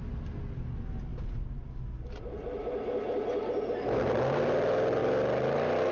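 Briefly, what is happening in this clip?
GM 6.6 L L8T gas V8 through a GM Borla exhaust under full throttle, its note climbing in pitch and dropping back at each upshift.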